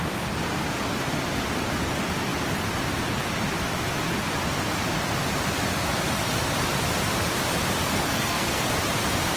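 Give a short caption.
Water of Ocqueoc Falls rushing over the cascade.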